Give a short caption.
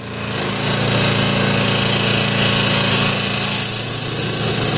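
Petrol-engined abrasive rail saw cutting a steel streetcar rail.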